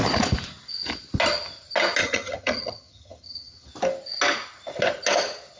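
A metal wrench clicking and knocking against the stuck rear shock mounting bolt as it is worked at. The knocks come irregularly, a dozen or so short sharp ones.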